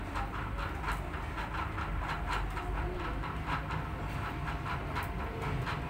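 Repeated clacking of a kitchen utensil during food preparation, about three or four irregular strikes a second, over a low background hum.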